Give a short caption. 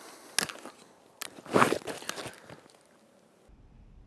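A Hoyt VTM 34 compound bow is shot.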